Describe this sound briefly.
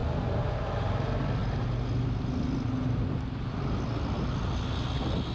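Diesel bus engines running hard in traffic on a wet road: a steady deep engine drone with tyre hiss and wind buffeting the microphone.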